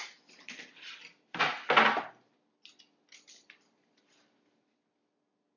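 Tape measure and pencil handled on a plywood panel: metal-and-wood rattling and scraping, loudest about one and a half seconds in, then a few light ticks and scratches as the board is marked.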